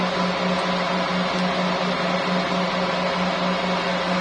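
Steady machine hum: a low tone that pulses several times a second over an even hiss.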